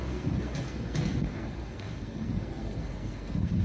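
Wind rumbling on the microphone, with faint street background and a few soft knocks.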